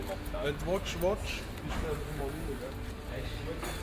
On the square in front of the church the organ is still audible, but the people, already preparing for the party at the evening do not care.
Aarau, Switzerland